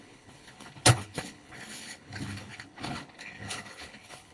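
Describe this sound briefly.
Irregular handling sounds.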